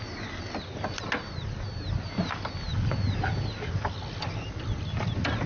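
A small bird calling a short, high, hooked chirp over and over, a few times a second, fading out about two-thirds of the way through. A few sharp clicks and knocks come from hands working on a plastic-and-metal model jet.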